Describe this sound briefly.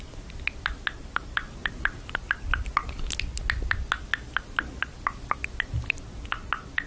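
Tongue clicking.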